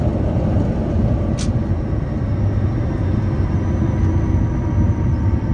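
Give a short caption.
Bombardier Challenger 350 business jet rolling slowly along the runway after landing, heard on board: a steady low rumble of its idling turbofans and the tyres on the pavement.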